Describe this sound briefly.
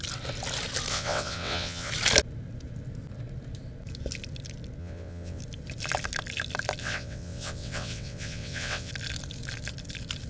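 Hands squeezing and crushing water-soaked lumps of red dirt and brick paste in a plastic bucket of muddy water, with wet squelching and dripping.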